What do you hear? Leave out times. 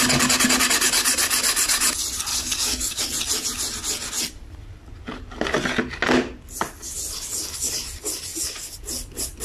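A rusty steel hand plane blade being sanded by hand with a small piece of abrasive paper: long runs of rapid scraping strokes of grit on metal, stopping and starting several times.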